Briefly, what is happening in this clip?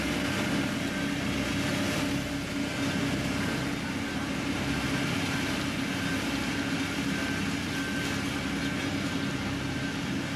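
Diesel engine of a heavy road-building machine running steadily, a constant drone with no marked change in speed.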